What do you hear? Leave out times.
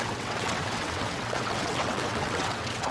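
Bubbling, churning water.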